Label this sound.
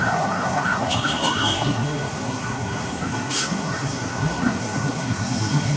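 siren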